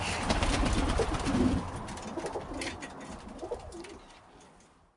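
Birmingham roller pigeons cooing, fading away to silence about four and a half seconds in.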